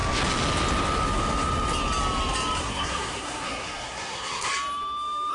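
A loud explosion boom right at the start, its rumble dying away over about three seconds, under a wailing emergency-vehicle siren. The siren rises, holds, slides slowly down, then rises again a little after three and a half seconds in.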